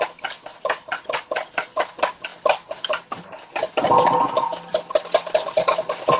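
Wire whisk beating against a glass bowl as hollandaise is whisked, a quick regular clicking about four or five strokes a second. About four seconds in, a busier clatter and hiss joins it.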